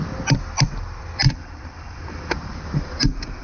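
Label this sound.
canoe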